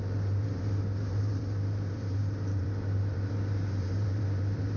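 Fishing boat's engine running steadily: a loud, even low drone.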